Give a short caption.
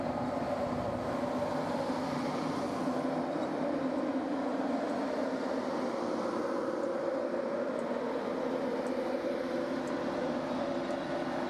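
Class 91 electric locomotive hauling Mark 4 coaches, running slowly into the platform and growing louder as it draws alongside.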